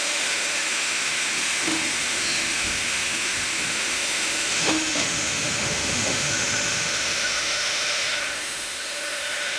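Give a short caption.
Argon (TIG) welding equipment running: a steady hiss with a steady mid-pitched whine, and a few sharp clicks. The hiss brightens and drops back several times.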